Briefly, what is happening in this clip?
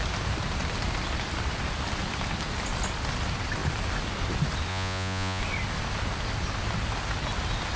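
Steady rain pattering on the fabric of a Tragopan Hokki V3 pop-up ground hide, heard from inside, with a few slightly louder drops.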